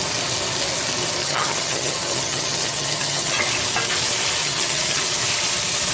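Shrimp heads sizzling in oil in a stainless steel sauté pan while being stirred, with a few light clicks of the wooden spoon against the pan. The sizzle cuts off suddenly near the end.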